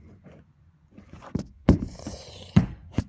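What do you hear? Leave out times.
A phone on a flimsy tripod being handled and repositioned: a handful of sharp knocks and clicks.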